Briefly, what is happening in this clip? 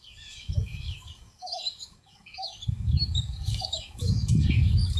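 Small birds chirping here and there, with several dull low rumbles over them.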